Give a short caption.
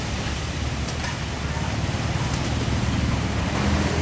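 Steady hiss of rain, with a low rumble underneath.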